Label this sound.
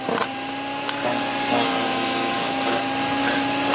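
branch shredder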